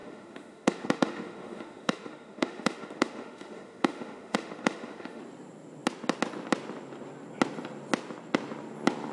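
Fireworks going off in a quick, irregular string of sharp bangs, about three a second.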